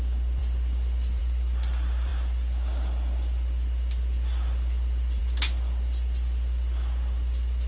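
Computer mouse clicking: a dozen or so separate sharp clicks at irregular intervals, the loudest about five and a half seconds in, over a steady low hum.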